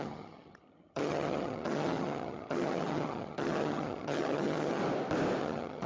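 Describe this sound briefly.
Bright Star Bloodlust 88-shot compound barrage firework cake firing.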